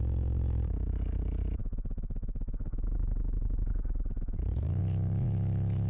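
Car audio system of six 18-inch subwoofers playing deep bass at extreme volume, heard from inside the vehicle and overloading the recording. About one and a half seconds in, the higher parts drop out, leaving a pulsing low bass note for about three seconds before the fuller bass track returns.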